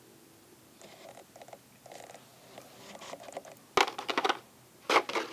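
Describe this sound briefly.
Hands handling a toy figure's clear plastic blister packaging: two bursts of crinkling and crackling.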